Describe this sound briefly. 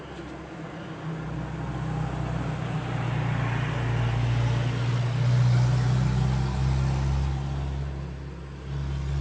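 Jeepney's diesel engine running as it drives up the road toward the listener.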